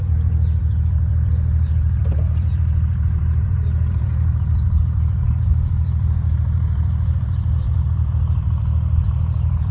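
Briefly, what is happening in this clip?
Steady low drone of an engine running, even and unchanging.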